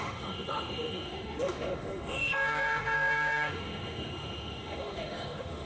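Vehicle horns honking: a short honk at the start, then a longer honk about two and a half seconds in, briefly broken in the middle, over steady background chatter.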